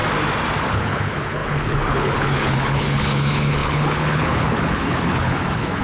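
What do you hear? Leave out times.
Cars of a cycling race convoy driving past one after another, each engine hum rising and falling as it passes, over steady road noise.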